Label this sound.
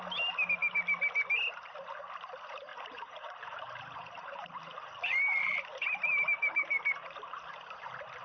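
thrush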